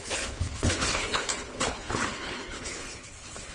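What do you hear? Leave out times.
Gloved hands handling a plastic warranty card and a paper booklet.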